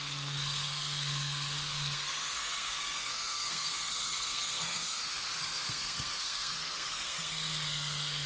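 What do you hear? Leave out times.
Electric angle grinder with a twisted-knot steel wire cup brush starting up and running steadily as it scours rust off a steel angle iron, the wire brush hissing against the metal.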